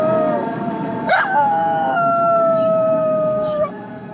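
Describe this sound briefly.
A siren slowly winding down in pitch throughout, with a schnoodle howling along.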